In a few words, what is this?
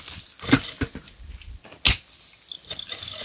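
knocks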